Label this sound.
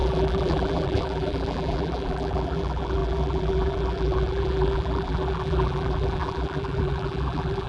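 tractor engine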